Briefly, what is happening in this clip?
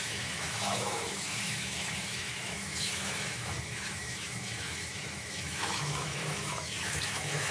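Handheld shower spray running steadily, the water splashing onto a wet dog's coat and into a plastic basin in a bathtub.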